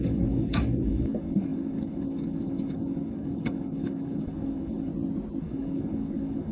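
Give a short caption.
Steady low hum with a few faint, sharp clicks and taps of a plastic makeup compact and metal tweezers as sponges are set into the compact's pans.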